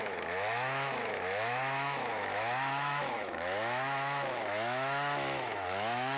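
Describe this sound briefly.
An Oshima 2PS earth auger's 54 cc two-stroke engine runs while boring a hole in soil.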